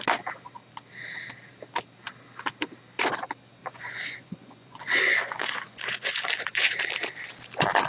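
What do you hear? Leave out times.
Plastic shrink wrap on a Blu-ray case being picked at with fingernails in faint scattered clicks.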